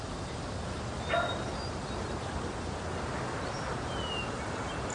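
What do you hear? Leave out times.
Outdoor ambience.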